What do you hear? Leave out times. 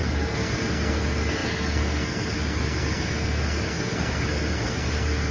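Diesel engines of a standing passenger express train idling, a steady low pulsing hum.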